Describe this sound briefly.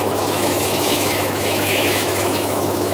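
Water from a handheld shower head spraying steadily onto a poodle's wet curly coat and splashing in the bath.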